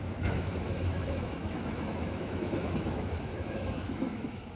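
Freight train cars rolling past on the rails, steady wheel rumble with occasional clatter, growing fainter near the end as the train moves away.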